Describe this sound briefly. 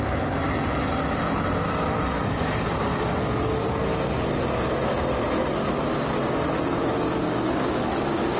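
A pack of street stock race cars running at racing speed on a dirt oval: a continuous blend of engine noise whose pitch slowly rises and falls as the cars circle.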